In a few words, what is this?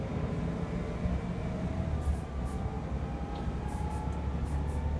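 bus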